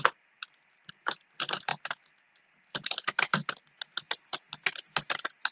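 Typing on a computer keyboard: irregular keystrokes, a few scattered ones at first, then a quicker run of them from about two and a half seconds in.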